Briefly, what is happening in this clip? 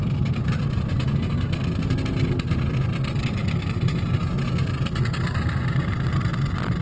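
Side-by-side UTV engines idling close by in a steady low drone, with another engine revving up now and then.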